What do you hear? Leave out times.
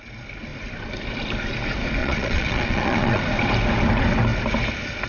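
Kayak paddling on open sea: water swishing and lapping at the kayak's hull with the paddle strokes. It fades in and back out.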